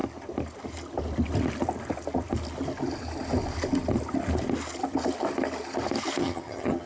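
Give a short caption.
Sit-on-top fishing kayak being paddled with a double-bladed paddle: the blades splash into the water stroke after stroke, and water rushes along the hull.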